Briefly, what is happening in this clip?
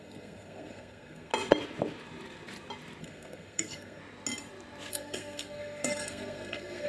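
A metal spoon clinking and scraping against a bowl of noodles.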